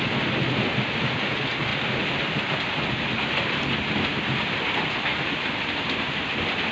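Heavy rain falling steadily on a corrugated zinc roof, a dense, even hiss with no breaks.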